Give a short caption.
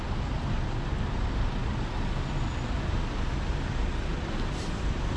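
Steady city street traffic noise: a continuous low rumble of cars and buses driving past.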